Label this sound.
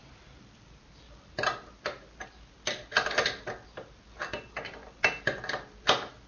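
metal clinks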